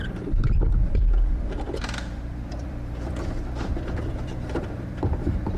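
Hands working a car's wiring harness and its corrugated plastic loom: scattered clicks and a short rustle. Under it runs a steady low electrical hum, and a loud low rumble comes about a second in.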